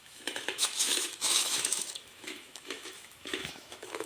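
Plastic bags crinkling as biscuits are taken from a plastic tub: a black bin liner and a clear biscuit packet rustling in irregular bursts, loudest about one to two seconds in.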